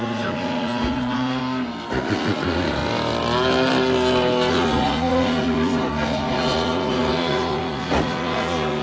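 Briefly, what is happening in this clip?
Electric motor and propeller of an Airfield T-28 radio-controlled model plane running on the ground.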